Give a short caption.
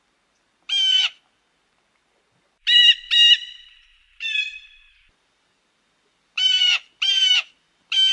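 Blue jay calling.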